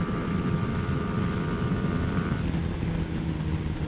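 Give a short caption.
Yamaha R15's 155 cc single-cylinder engine running at steady revs on the move, with wind and road noise.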